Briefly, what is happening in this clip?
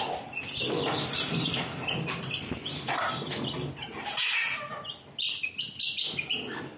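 Chicks peeping with many short, high chirps, and a hen clucking, while they feed.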